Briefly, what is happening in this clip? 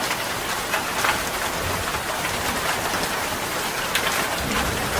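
Steady rain falling, with individual drops ticking. Low rumbles of distant thunder come in a few times.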